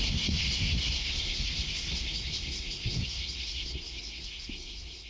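Large brown cicada (abura-zemi) singing: a steady, high-pitched buzz with a fast, even pulse, fading out toward the end.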